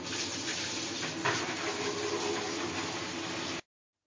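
Curry masala sizzling in oil in a kadai as spice powder is added: a steady frying hiss with a couple of faint clicks. It cuts off abruptly just before the end.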